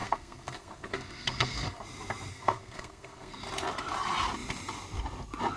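Plastic keyboard case being handled and set in place: scattered light clicks and taps of plastic, a faint scraping about four seconds in, and a dull low knock near the end.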